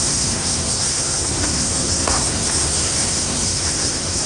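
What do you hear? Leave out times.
Steady, high-pitched chorus of summer cicadas, with a few faint footsteps on the garden path.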